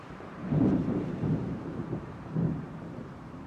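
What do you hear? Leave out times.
Thunder rumbling in several rolls over the steady hiss of a heavy summer downpour.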